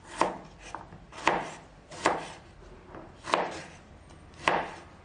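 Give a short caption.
Kitchen knife slicing kale stems on a wooden cutting board.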